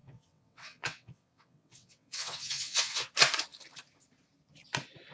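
Hockey trading cards being handled and slid against one another: quiet scattered flicks and clicks, with a longer stretch of rustling card-on-card sliding in the middle and one sharp click near the end.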